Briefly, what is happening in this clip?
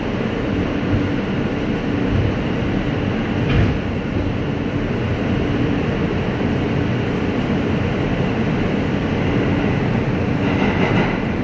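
Inside an R160A New York City Subway car running through a tunnel: a steady rumble of wheels on rail with a constant hum under it, and a few short, sharp clacks.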